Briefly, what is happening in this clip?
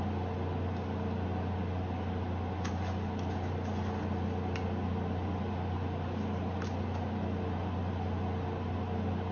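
Steady low hum of a running kitchen appliance, with a few faint light clicks and taps.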